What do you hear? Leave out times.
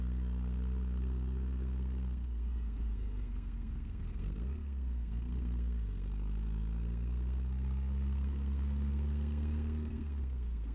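1964 Volkswagen Type 2 Microbus's air-cooled flat-four engine pulling uphill under load. The revs climb steadily.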